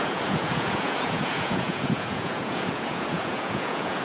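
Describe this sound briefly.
Ocean surf breaking and washing up the beach in a steady hiss, with wind buffeting the microphone now and then.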